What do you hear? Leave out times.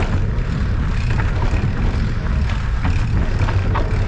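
Mountain bike being ridden over rough ground: a steady low rumble of wind and rolling noise, with frequent clicks and rattles from the bike.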